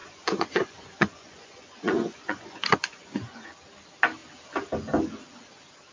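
Irregular clicks and knocks from a laptop being operated, a dozen or so sharp taps and short thuds spread over about five seconds.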